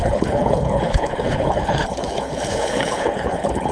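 Scuba regulator exhaust bubbles heard underwater, a steady crackling bubbling with most of its weight in the low range.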